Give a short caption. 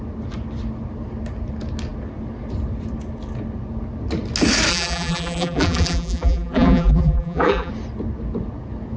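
Handling noises from working on a folding chair's mesh seat and hook with tools: two stretches of scraping rustle, a short whirring burst, scattered clicks, and one sharp knock.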